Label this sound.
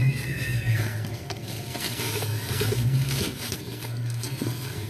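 bird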